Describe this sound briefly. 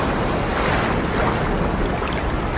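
Ocean surf: a steady wash of water broken by frequent short splashes of breaking waves.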